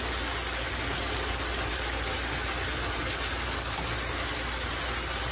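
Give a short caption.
Beef pieces simmering in a pan of spicy sauce with a steady bubbling hiss as the meat's own cooking liquid boils down.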